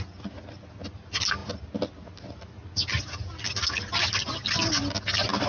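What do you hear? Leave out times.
Hands rubbing and squeezing raw fillets in a metal basin.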